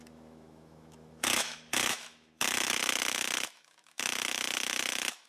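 CO2-powered airsoft M4 pistol with a Wolverine Inferno pneumatic engine firing BBs on full auto: two short bursts, then two longer bursts of about a second each, every burst a rapid, even string of shots. A faint hum comes before the first burst.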